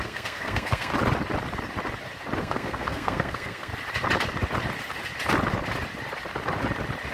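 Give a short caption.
Express passenger coach running fast, heard through an open window: wind rushing and buffeting past, over the steady rumble of the wheels on the track and frequent irregular knocks and clatter from the running gear.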